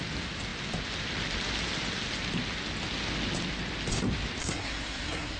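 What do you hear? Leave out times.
Steady rain hiss.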